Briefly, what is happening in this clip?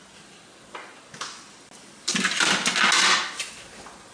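Handling sounds of a bowl of salad being put away: a few knocks and scrapes after a short silence.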